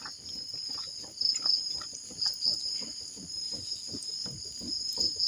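Light knife knocks on a wooden cutting board, about three a second, over a steady chorus of crickets.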